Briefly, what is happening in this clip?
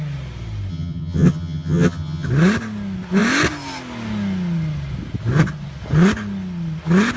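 Audi A3 3.2 V6 engine revved repeatedly through its exhaust while standing: a series of rev blips, each rising sharply and falling back, some held longer.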